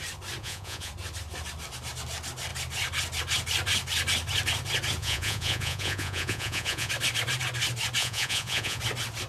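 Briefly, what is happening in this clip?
A small foam ink pad rubbed rapidly back and forth over a cardstock panel textured with dried crackle paste, giving a steady scratchy rubbing.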